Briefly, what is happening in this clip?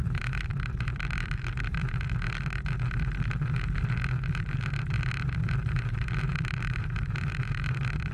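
Steady wind rumble and road noise on a bicycle-mounted action camera riding at speed, unbroken throughout.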